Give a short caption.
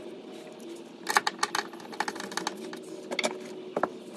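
Scattered light clicks and taps of small hard objects being handled, some coming in quick rattling runs, over a faint steady hum.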